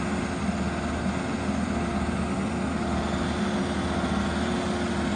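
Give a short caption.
Engine of a trailer-mounted crack-sealing melter running steadily at a constant pitch while it pumps hot sealant to the applicator wand.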